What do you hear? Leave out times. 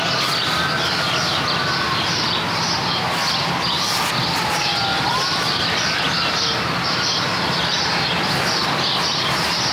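Outdoor ambience of birds chirping steadily.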